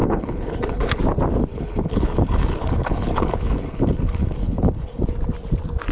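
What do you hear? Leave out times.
Onewheel electric board rolling fast over a gravel dirt trail: wind buffeting the microphone, loose stones ticking and crackling under the tyre, and a faint steady hum from the hub motor.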